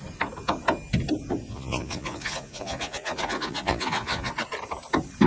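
Socket ratchet clicking in quick runs as the Torx T30 bolt holding an old rubber tailgate bumper is loosened and backed out. A single thump near the end.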